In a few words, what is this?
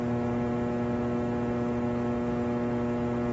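hum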